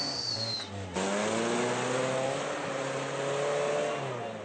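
Rock-crawling 4x4's engine pulling under load as the truck climbs over rocks, its pitch rising slowly and then easing off near the end. A high whine sounds in the first second.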